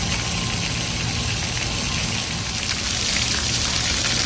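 Splash-pad water jets and a spout spraying and spattering onto wet concrete, a steady hiss of falling water.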